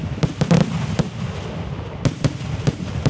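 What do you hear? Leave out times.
Daytime aerial fireworks.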